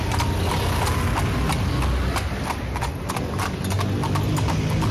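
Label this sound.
horse hooves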